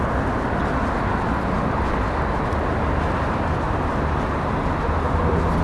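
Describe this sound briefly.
Steady hiss of road traffic on the street beside the path.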